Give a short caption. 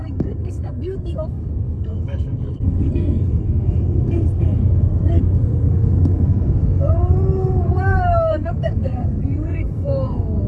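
Road and engine noise of a car cruising on a highway, heard inside the cabin as a steady low rumble.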